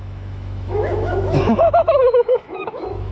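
A high, wavering vocal call drawn out over about a second and falling in pitch, then a shorter call near the end, over a steady low hum.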